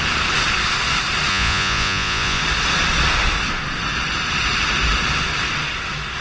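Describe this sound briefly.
Skis running and carving over groomed corduroy snow at speed, a steady scraping hiss that swells and fades, with wind rushing over the microphone.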